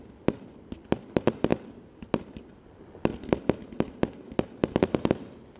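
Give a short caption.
Fireworks display.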